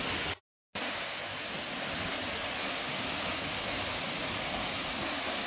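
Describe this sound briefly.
Tall waterfall plunging into a pool.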